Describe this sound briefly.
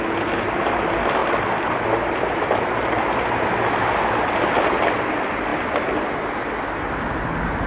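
Self-balancing hoverboard rolling over a bare concrete car-park deck: a steady rumble from the small wheels, with a faint motor hum that wavers a little in pitch and scattered light clicks and knocks.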